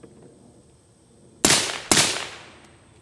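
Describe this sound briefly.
Eight suppressed rifle shots from a 10.5-inch 5.56 AR fitted with a Griffin Armament DL5 suppressor, fired as four quick pairs. Each shot is a sharp crack with a short ringing tail.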